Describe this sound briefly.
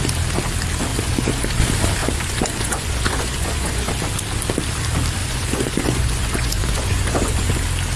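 Steady rain falling, an even hiss with many single drops ticking sharply close by, a few of them louder.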